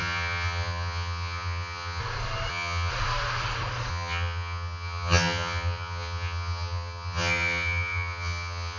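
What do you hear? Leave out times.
Ice hockey game play in a rink over a steady low hum: two loud hits.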